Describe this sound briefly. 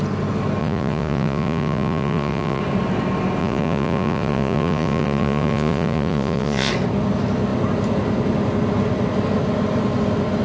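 Mercedes-Benz Citaro C2 city bus engine idling steadily while the bus stands still.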